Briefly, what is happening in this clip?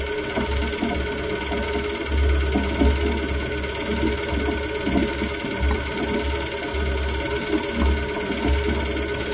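A motor in an Asko 12605 front-loading washing machine running steadily with a whine and an uneven low rumble.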